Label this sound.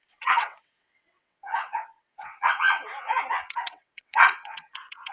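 dog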